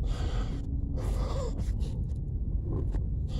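A man breathing hard in several quiet, strained breaths while heaving a heavy sunken headstone up out of the mud.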